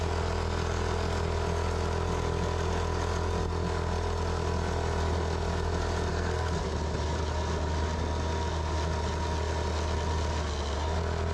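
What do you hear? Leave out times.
Small dirt bike engine running steadily under way.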